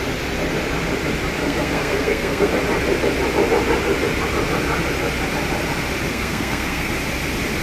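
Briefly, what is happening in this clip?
Water falling down the Dubai Mall's multi-storey indoor waterfall, a tall curtain of water.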